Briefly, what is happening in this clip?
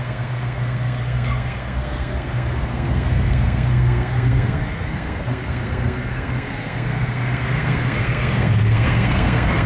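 Road traffic: cars driving past on the street.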